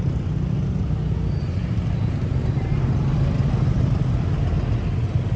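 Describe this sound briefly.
Dense city street traffic: a steady rumble of motorbikes, cars and a bus passing close by, with passers-by talking now and then.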